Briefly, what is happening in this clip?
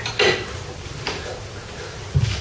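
Hammer blows on steel at a seized front radius-arm bolt: a few spaced strikes.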